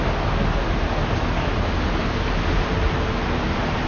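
Steady outdoor background noise: a rushing hiss over a low rumble.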